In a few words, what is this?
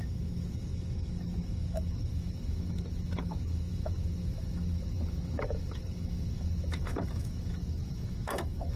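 boat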